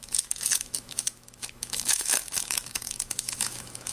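A Yu-Gi-Oh booster pack's wrapper being torn open and crinkled by hand: a run of irregular crackles and rips, with a short lull partway through.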